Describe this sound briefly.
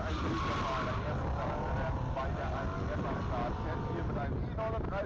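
Drift cars sliding through a corner, engines held at high revs while the rear tyres spin and smoke, loud and steady.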